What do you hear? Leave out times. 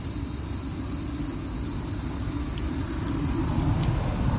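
A steady high-pitched chorus of insects, with a low, steady rumble of background noise beneath it.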